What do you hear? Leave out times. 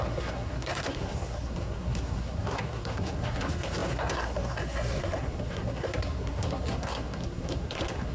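Irregular clicks and rattles of power-supply cables and plastic connectors being handled and pulled off a desktop PC's motherboard inside its sheet-metal case, over a steady low hum.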